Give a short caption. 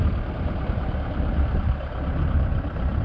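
Safari vehicle's engine running as it drives along a forest track, a steady low rumble with road noise.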